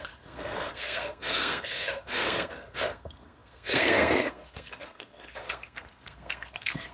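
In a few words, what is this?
slurping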